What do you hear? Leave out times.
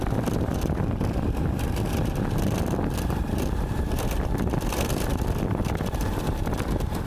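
Honda motorbike engine pulling away.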